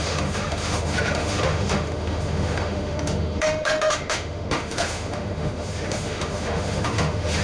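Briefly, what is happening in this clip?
Two metal spatulas scraping, chopping and tapping on the steel plate of a rolled ice cream cold pan, working the liquid cream base as it freezes.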